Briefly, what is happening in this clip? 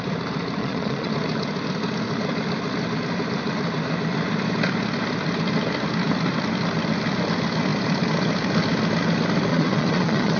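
B-25 Mitchell bomber's twin Wright R-2600 radial engines running at low taxi power as it taxis in. The sound grows steadily louder as the aircraft approaches.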